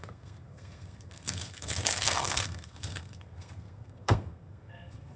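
A stack of trading cards being handled and slid against one another: a soft rustle about one and a half seconds in, then a single short click.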